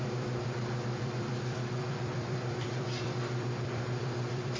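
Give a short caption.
Steady hum of running projection-booth equipment, with a few sharp clicks and knocks as 35mm film reels are handled at the rewind bench.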